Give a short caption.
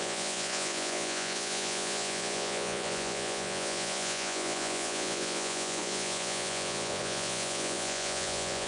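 Pressure washer spraying a jet of water onto a mud-caked car body to blast off thick dried mud: a steady hiss of spray over a steady hum.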